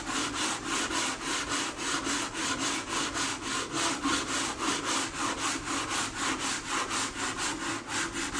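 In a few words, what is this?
sanding block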